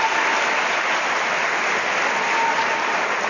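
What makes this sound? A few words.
crowd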